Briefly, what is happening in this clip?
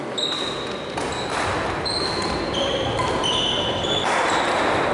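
Badminton rally: sneakers squeaking on a sports-hall floor in many short high squeaks.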